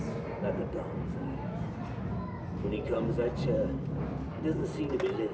Møhlenpris, Bergen, Norwegen - Bergen - science center Vilvite, movie roboter
Inside the science museum.
The sound of a facial expression control roboter, that interprets famous movie scene dialogues.
international sound scapes - topographic field recordings and social ambiences